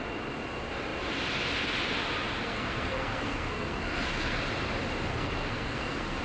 富岡機廠, Yangmei City - In the railway factory
In the railway factory
Taoyuan County, Taiwan, August 2014